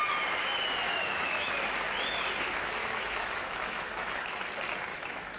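Audience applauding, dying away gradually.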